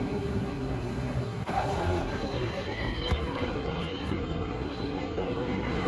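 Subway train running through the station and tunnel with a steady loud rumble of wheels on rail, and faint high-pitched wheel squeals from about one and a half seconds in.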